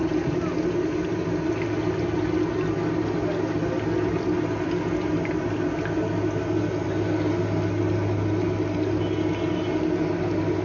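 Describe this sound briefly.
Chicken seekh kababs deep-frying in a wide pan of hot oil, a steady sizzle and bubbling.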